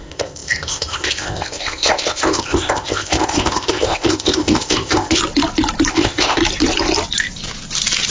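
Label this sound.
pouring liquid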